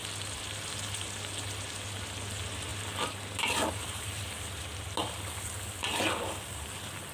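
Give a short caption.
Prawn sambal sizzling steadily in a wok.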